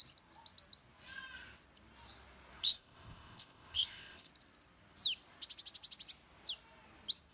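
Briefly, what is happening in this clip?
Van Hasselt's sunbird (purple-throated sunbird) singing.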